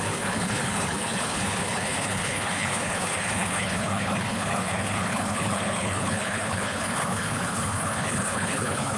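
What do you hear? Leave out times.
WD102 rice combine harvester running under load as it cuts and threshes rice: a loud, steady engine and threshing drone whose pitch slowly rises and falls.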